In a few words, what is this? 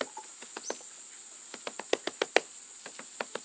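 insects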